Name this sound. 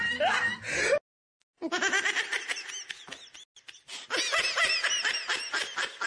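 laughter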